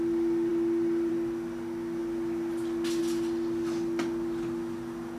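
Two steady pure tones from a ringing sound-healing instrument hold and then slowly fade near the end. A few faint clicks come about three to four seconds in.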